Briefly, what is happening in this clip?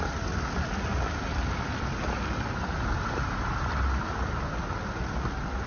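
Rain pattering steadily.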